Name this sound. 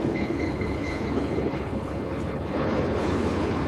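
heavy vehicle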